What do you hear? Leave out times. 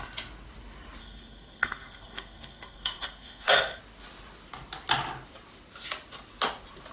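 Small metal tools and their cardboard backing card being handled: scattered clicks, taps and rustles.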